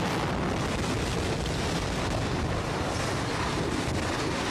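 Steady rumbling rush of a concrete high-rise tower block collapsing during demolition, with wind buffeting the microphone.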